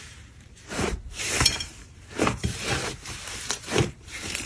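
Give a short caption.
Hands squeezing slime. Foam-bead slime (floam) gives a dense run of small crackles.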